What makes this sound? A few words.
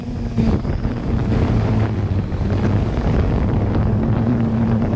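drone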